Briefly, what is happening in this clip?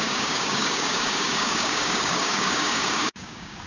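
Small forest stream running over rocks: a steady rush of water.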